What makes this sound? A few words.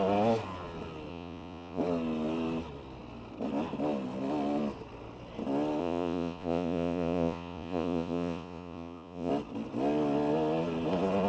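dirt bike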